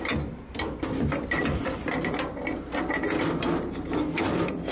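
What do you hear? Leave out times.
Steel drum-brake hardware scraping, clinking and clicking irregularly as a return spring and the star-wheel adjuster are worked into place on the brake shoes.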